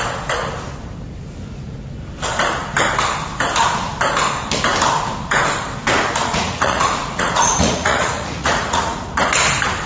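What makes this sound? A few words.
table tennis ball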